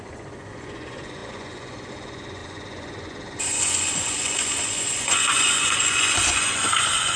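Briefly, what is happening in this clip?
Wind-up Victrola 215 phonograph.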